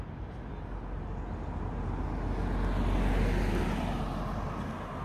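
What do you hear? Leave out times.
Road traffic.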